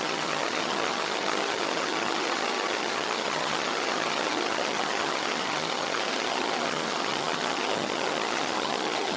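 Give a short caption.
A 14-foot Outback Rockbuster jet boat's engine running at speed, heard from on board; the pitch holds steady, wavers and sags a little.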